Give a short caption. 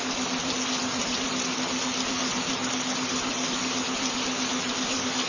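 Gentle rain recording: a steady, even hiss of rainfall with a steady low tone held underneath it, a binaural-beat tone.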